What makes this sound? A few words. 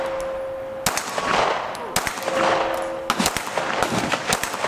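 pistol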